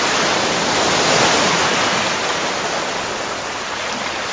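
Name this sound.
ocean waves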